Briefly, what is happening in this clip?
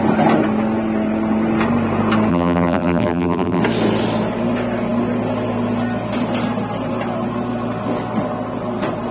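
JCB 3DX Eco Xpert backhoe loader's diesel engine running steadily as the machine moves about.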